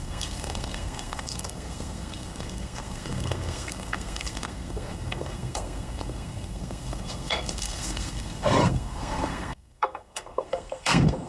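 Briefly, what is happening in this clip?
A spatula stirring thick egg-and-flour batter in a glass bowl, wet squishing and scraping with small clicks against the glass.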